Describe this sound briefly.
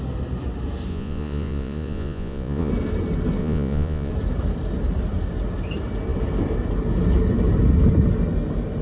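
A diesel locomotive runs slowly past at close range.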